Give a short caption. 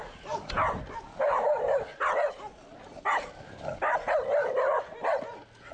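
Dogs barking over and over in quick volleys, loose dogs chasing a passing bicycle.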